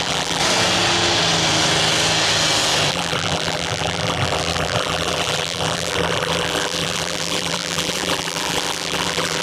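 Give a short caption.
Allis-Chalmers D-21 pulling tractor's turbocharged diesel engine running flat out under load as it drags the weight-transfer sled down the track: a loud, steady drone.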